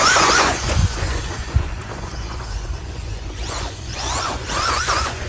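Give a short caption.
Losi Promoto-MX RC dirt bike's brushless electric motor whining.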